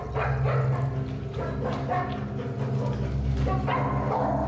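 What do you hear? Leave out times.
Large dog barking repeatedly in short, separate barks while lunging and tugging at a rubber tyre ring in play.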